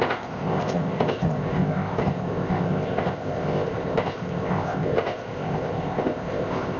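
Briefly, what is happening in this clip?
JR East 701 series electric train running along the track, heard from inside the car: a steady running rumble with wheels clicking over rail joints again and again.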